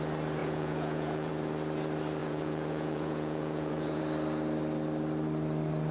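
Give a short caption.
Tugboat's marine diesel engine running steadily under load while towing, heard from on board as a constant, even drone.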